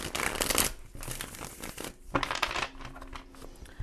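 A tarot deck being riffle-shuffled by hand: a dense, fluttering rattle of cards, loudest in the first second and again about one and a half seconds in, with softer card-handling clicks in between.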